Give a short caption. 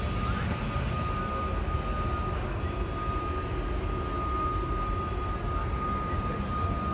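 Steady cabin noise inside a parked Embraer E190-E2 with its systems running: a low rumble with a thin constant whine on top.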